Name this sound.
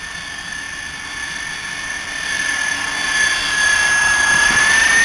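jet aircraft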